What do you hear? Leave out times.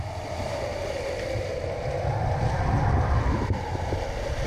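Wind buffeting the microphone of a kite-line-mounted action camera while a kiteboarder rides, with water rushing and splashing under the board. Irregular low thumps come through the wind, and a wavering hum rises and falls over it.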